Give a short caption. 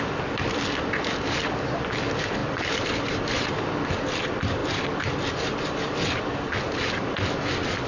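A rubber brayer rolled over paper with raised, dried fibre-paste texture: a faint rubbing with many small, irregular clicks and ticks.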